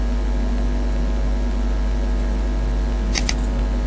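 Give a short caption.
Steady electrical mains hum on the recording.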